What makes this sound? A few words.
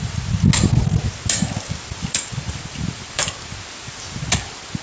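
hand tool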